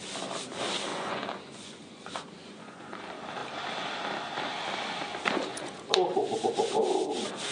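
Hands rubbing and kneading through a cotton T-shirt on a patient's back, a scratchy rubbing of fabric in uneven strokes: soft-tissue work to loosen the muscles before a chiropractic adjustment. About six seconds in, a louder pitched sound lasts for about two seconds.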